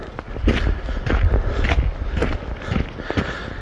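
Footsteps of a hiker climbing slowly on a rocky dirt trail, boots crunching on gravel and loose stones at an uneven pace.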